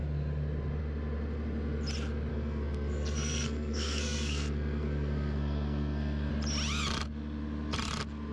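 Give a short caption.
Tractor engine running steadily, with high metallic squeals from its moving parts.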